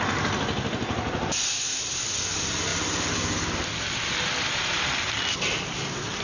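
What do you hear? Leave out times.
Raw rice grains pouring into a large steel pot with a dense hiss.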